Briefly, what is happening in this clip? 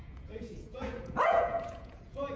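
A kelpie working dog barking.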